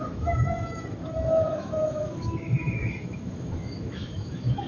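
A steady high-pitched insect trill, like a cricket or cicada, runs throughout, with a few short, faint bird notes scattered through the first half.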